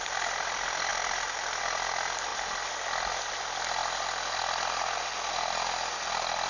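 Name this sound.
engine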